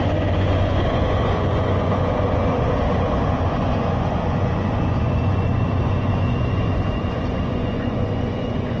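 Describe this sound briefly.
DB Class 218 diesel-hydraulic locomotives in double traction with a passenger train at a station.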